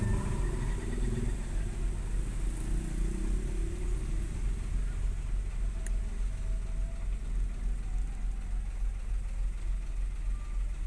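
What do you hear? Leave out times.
Steady low drone of a motor vehicle's engine heard from inside its cab while moving slowly in traffic.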